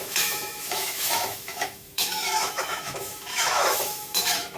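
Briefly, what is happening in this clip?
Slotted metal spatula stirring and scraping through a milky semolina-and-banana halwa mixture in a metal kadhai, with sharp clinks against the side of the pan.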